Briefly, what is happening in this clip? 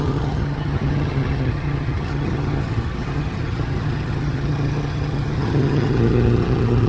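Kawasaki Ninja 400's parallel-twin engine pulling uphill under throttle.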